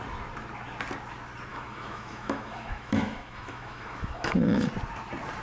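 Cardboard jigsaw puzzle pieces knocking and clicking on a wooden tabletop as they are picked up and set down: a few separate sharp clicks, the loudest a little past three seconds in, and a short duller rustle shortly after.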